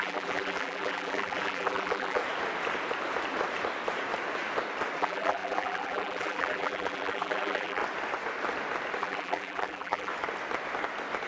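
A large audience applauding: many hands clapping steadily, thinning slightly toward the end.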